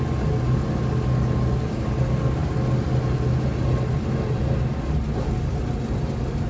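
GAZ-66 truck's V8 petrol engine running steadily while driving, heard from inside the cab as an even low drone.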